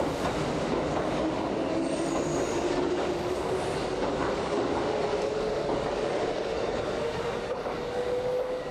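Kintetsu electric train pulling away, its traction motor whine rising slowly and steadily in pitch as it accelerates, over the rumble of wheels on rail.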